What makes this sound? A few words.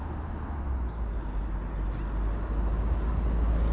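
outdoor ambience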